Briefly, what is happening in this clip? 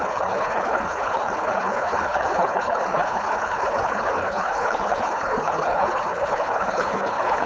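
Shallow creek riffle running steadily over stones, an even rushing babble of flowing water.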